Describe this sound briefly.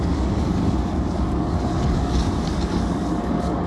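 Wood fire burning hard in the firebox of a maple syrup evaporator, sparks rising off the coals. It sets in suddenly as a loud, steady rush, and a thin steady whine runs under it for much of the time.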